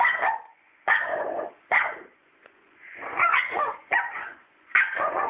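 Small dog barking at a cat in a string of about six loud, sharp barks, roughly a second apart.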